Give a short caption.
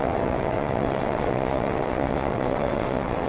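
New York City Subway train running along an elevated steel viaduct: a steady rumble with faint, drawn-out squealing tones from the wheels.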